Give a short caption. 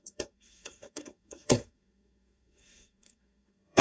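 Handling noises while a fabric sheet is fastened to a plastic toddler-bed frame: soft rustles of the sheet and a scatter of small clicks and taps.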